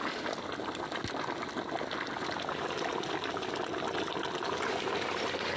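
Tomato and chicken gravy boiling hard in a large metal pot over a wood fire, a steady bubbling crackle. A single sharp knock comes about a second in.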